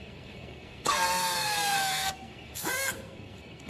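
Pneumatic strapping tool on a bale strap, running in two bursts of air hiss with a whine. The first, about a second in, lasts just over a second and falls in pitch. A shorter burst follows near three seconds.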